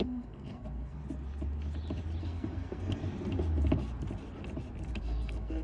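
Scattered light clicks and taps as a small Torx screw is driven by hand into the plastic kidney grille, over a low steady rumble.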